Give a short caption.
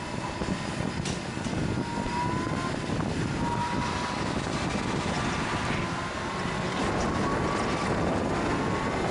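Car engines running in a crowded parking lot as the slowly moving car passes lines of hot rods and muscle cars.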